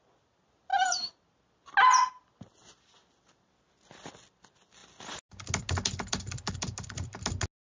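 Wolfdog puppy speaking for food: a short high yip about half a second in, then a louder, sharper bark-yelp a second later. Late on comes a quick clatter of clicks over a low hum for about two seconds.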